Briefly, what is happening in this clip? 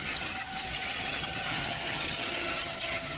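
Radio-controlled model car driving on gravel.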